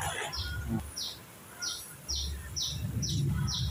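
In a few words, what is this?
bird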